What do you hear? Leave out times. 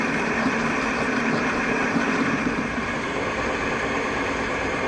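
A metal lathe starts up and runs steadily while a drill bit held in the tool post is fed into a spinning 3-inch bar.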